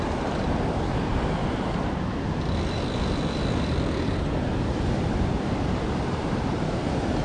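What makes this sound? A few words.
river water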